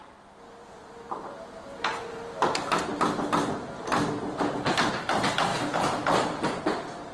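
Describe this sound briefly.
Sliding toughened-glass shower doors run by hand along their aluminium frame on roller wheels.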